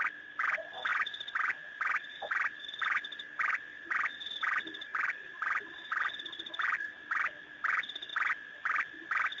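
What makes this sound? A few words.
frog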